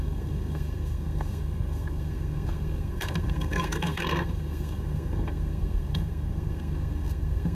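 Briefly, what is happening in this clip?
Steady low hum of room noise.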